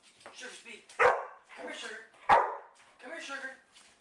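Pit bull-type pet dog barking: two sharp, loud barks about a second and a half apart, with quieter vocal sounds between and after them.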